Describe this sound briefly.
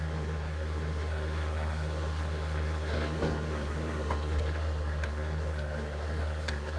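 Bobcat 773 skid steer loader's diesel engine running steadily.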